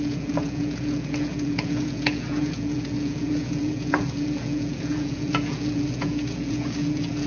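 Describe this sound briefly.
Fried rice with scrambled egg sizzling in a nonstick frying pan while a wooden spoon stirs and scrapes through it, with scattered light clicks of the spoon against the pan. A steady low hum runs underneath.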